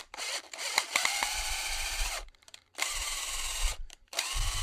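Power drill driving the mounting-tab screw of a plastic old-work electrical box, in three runs: a long one, a shorter one, then a brief one near the end. This is a test run, turning the screw all the way in to check that the tab's threads don't bind before the box goes into the wall.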